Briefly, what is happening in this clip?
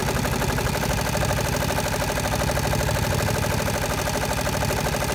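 Multi-needle embroidery machine stitching a monogram into a quilted fabric bag, running steadily with rapid, even needle strokes.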